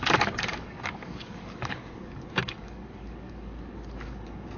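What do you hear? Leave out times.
Scattered sharp plastic clicks and rattles as a steering-column clock spring and its connectors are handled.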